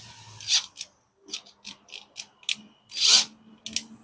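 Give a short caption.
Hand ratchet bit holder turning a drill bit into the stripped M6 screw hole for the oil filter cover on a Yamaha Y16 crankcase, cutting the hole out for a thread-repair insert.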